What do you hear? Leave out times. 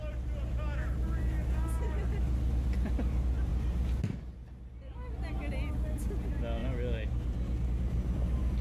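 A boat's engine running steadily under distant shouting and voices from people on the water.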